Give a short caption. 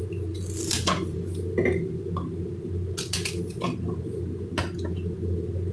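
Peeled raw green mango being cut into small pieces in the hand: about a dozen short, irregular crisp cutting snicks, over a steady low hum.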